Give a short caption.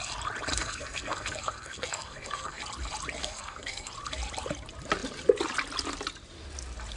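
Water rushing and splashing.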